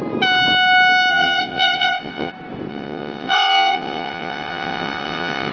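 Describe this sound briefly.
Train horn.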